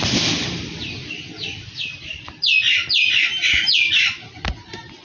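A small bird chirping: short, downward-sliding chirps, faint at first, then a louder, quicker run of them about halfway through. A sharp click near the end.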